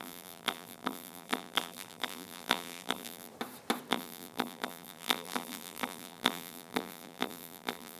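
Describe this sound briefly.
Chalk writing on a chalkboard.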